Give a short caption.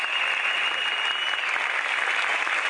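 Audience applause at a steady level, with voices calling out over it.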